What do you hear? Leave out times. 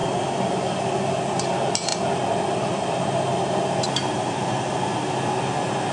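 Scattered clinks and clatter of dishes and utensils over a steady hiss and low hum.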